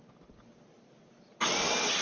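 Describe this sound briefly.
A power tool cutting into wood.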